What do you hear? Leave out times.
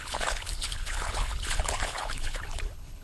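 Shallow muddy floodwater splashing and sloshing in irregular bursts as a person wades barefoot through it and gropes in it by hand, over a steady low rumble.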